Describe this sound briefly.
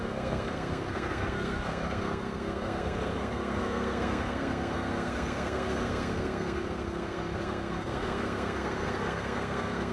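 ATV engine running steadily at road speed, heard from the rider's seat.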